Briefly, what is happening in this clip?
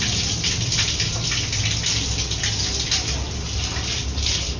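Running water pouring steadily and splashing over a man and the concrete floor as he washes cement dust off himself.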